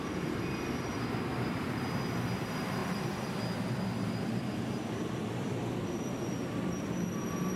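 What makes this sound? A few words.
train wheels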